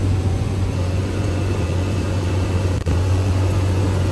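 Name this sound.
bulldozer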